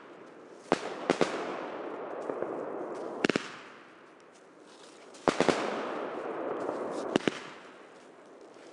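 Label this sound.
firework cake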